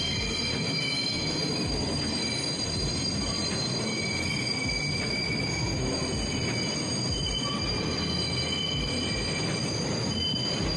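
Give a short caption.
New York City subway 6 train's wheels screeching as the train rounds the tight curve of the City Hall loop, heard from inside the car: several high squeal tones that come and go over a steady, very loud rumble. The screech comes from the sharp curve of the loop.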